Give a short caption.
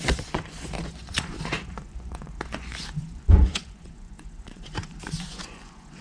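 Paper pages of a picture book rustling and flapping as they are turned, in short scattered strokes.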